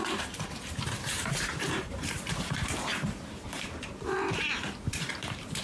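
A cat meowing three times, the last call longer than the others, over soft rustling and clicks.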